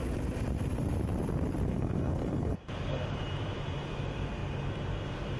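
Steady jet-engine roar, broken by a sharp cut about two and a half seconds in and then carrying on as a slightly quieter steady roar.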